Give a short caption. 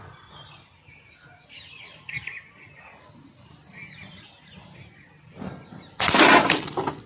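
Small birds chirping in short bursts.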